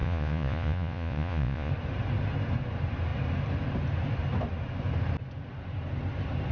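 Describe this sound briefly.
A steady, loud mechanical rumble with a low hum and a hiss above it, at the charcoal grill where sea bream are roasting on skewers.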